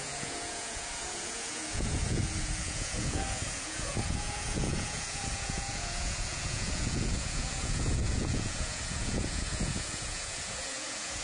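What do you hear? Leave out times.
Ground-based spark fountains hissing steadily as they spray sparks.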